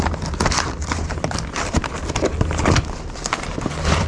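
Paper rustling and crinkling as old printed brochures and guides are handled and leafed through, with many irregular sharp crackles.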